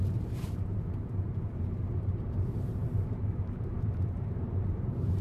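Steady low rumble of a moving car heard from inside the cabin: engine and road noise.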